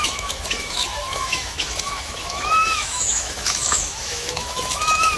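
A string of short, bird-like calls, each rising and falling in pitch, one or two a second, with faint clicks of chewing between them.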